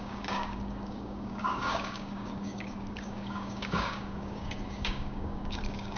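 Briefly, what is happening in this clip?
A metal spoon stirring rice in water in an aluminium pot, with liquid sloshing and a few scattered clinks and scrapes of the spoon against the pot. A steady low hum sits underneath.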